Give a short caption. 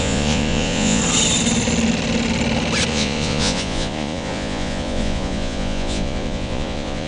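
Boat's outboard motor running steadily at low speed, a constant low hum.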